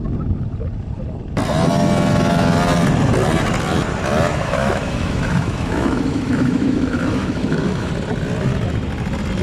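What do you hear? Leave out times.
Quad bike (ATV) engine running hard and revving, its pitch rising and falling with the throttle as it climbs and turns.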